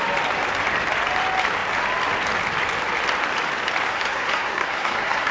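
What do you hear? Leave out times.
Audience applauding steadily: a dense, even clatter of many hands clapping.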